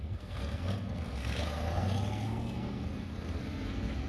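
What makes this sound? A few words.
car engine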